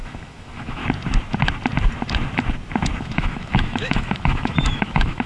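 Quick footsteps on a concrete pier deck, about three a second, as someone hurries along it. The steps start about half a second in.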